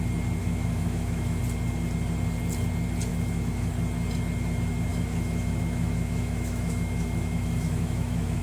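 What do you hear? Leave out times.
A steady low machine hum made of several pitched tones, unchanging in level, with a few faint clicks.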